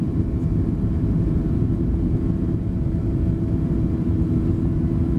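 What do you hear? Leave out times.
Boeing 737-700's CFM56-7B turbofan engines at takeoff thrust, heard from inside the cabin: a loud, steady drone over a low rumble as the jet accelerates down the runway.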